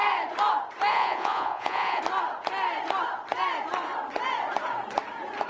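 Audience cheering and screaming loudly, many high voices overlapping in repeated rising-and-falling calls, with scattered claps.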